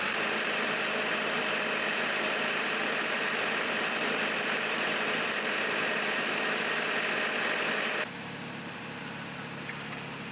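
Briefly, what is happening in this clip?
Fire truck engine running steadily at close range.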